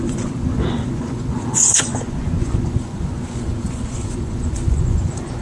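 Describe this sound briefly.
A young dog and two eight-week-old puppies at play, making short sharp dog sounds.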